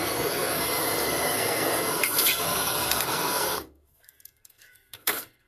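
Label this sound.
gas torch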